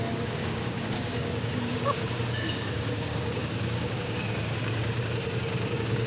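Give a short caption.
Steady low engine hum over outdoor background noise.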